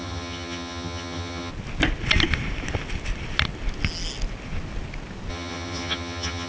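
Handling noise from a fishing rod and spinning reel: a few scattered sharp clicks and knocks, the loudest about two seconds in, and a brief high hiss near the middle.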